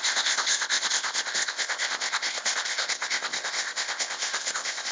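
Ice rattling inside a metal cocktail shaker as a bartender shakes a cocktail hard, in a fast, even rhythm.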